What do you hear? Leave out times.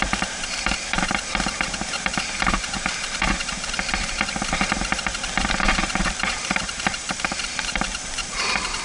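Camera on a mountain bike rattling as the bike rides a dirt singletrack trail: a steady run of quick, irregular clicks and knocks.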